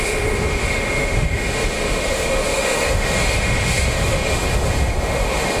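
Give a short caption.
Jet engines of an Airbus A321 airliner at taxi power as it rolls past.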